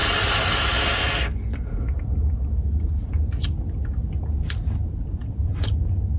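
Loud hiss of a long draw pulled through a rebuildable dripping atomizer on a mechanical mod, about two seconds long. It is followed by a few faint clicks.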